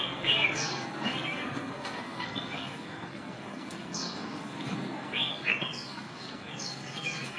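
Short, high-pitched falling chirps, often in pairs, coming irregularly every second or so over a steady low background noise.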